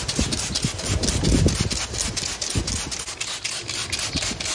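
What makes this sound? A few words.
pressure washer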